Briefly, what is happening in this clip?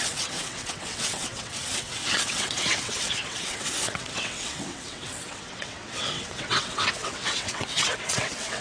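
Borzoi puppies scuffling in loose dirt.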